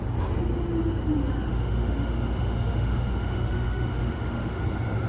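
Interior running sound of a Tobu 50000-series electric train pulling away from a subway station: a steady low rumble with a thin, high, steady whine from the motors over it.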